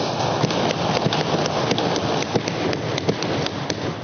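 Legislature members applauding by thumping on their wooden desks: a dense, irregular patter of many knocks that thins out near the end.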